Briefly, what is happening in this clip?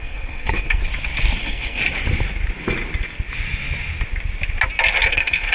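Kayak hull and paddle knocking and scraping against rocks as the boat is carried and set down, over the steady rush of whitewater rapids, with wind buffeting the helmet-mounted microphone.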